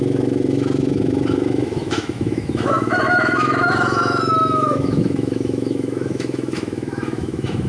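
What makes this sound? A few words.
motorcycle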